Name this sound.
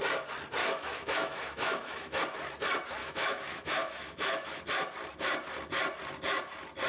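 hand saw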